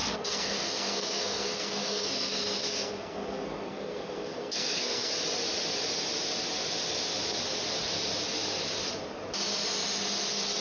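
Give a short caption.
Paint spray gun laying down clear coat.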